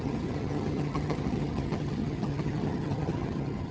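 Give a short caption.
Hiroshima Electric Railway 3800-series articulated tram passing close by.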